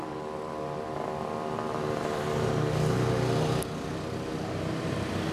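Road traffic passing close by: vehicle engines, mostly motorcycles, running steadily and getting louder from about two seconds in, easing shortly before the end.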